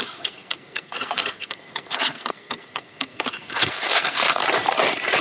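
Sped-up audio of rapid, irregular clicks and crunches, growing denser and louder about three and a half seconds in as footsteps cross gravel.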